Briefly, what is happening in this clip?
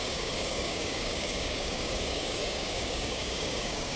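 Steady rush of river water pouring over a low concrete weir and churning into white water below it.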